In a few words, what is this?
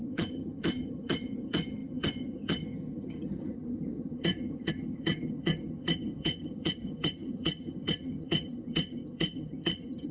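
hammer on anvil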